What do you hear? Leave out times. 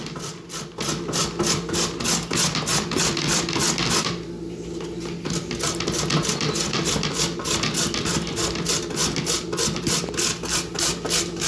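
Carrot being grated on a stainless steel box grater.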